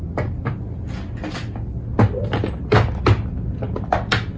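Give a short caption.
Small metal bag fittings, D-rings and swivel snap hooks, clinking and clicking against each other and a plastic compartment box as they are picked up and dropped in by hand. The clicks come irregularly.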